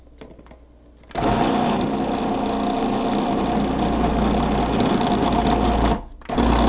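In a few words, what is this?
food processor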